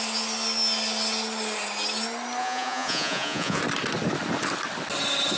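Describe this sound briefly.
Electric power tool cutting wood.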